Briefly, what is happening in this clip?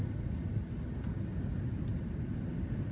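Boeing 737 turbofan engines heard from the cabin over the wing: steady whining tones at low power.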